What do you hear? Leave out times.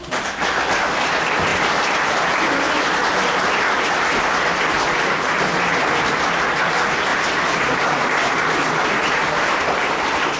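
Audience applauding.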